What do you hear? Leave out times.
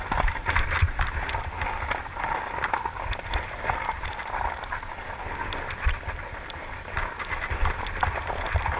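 Mountain bike riding over a rocky, snow-covered trail: a steady rolling noise from the tyres, with frequent knocks and rattles from the bike as it bounces over rocks and roots.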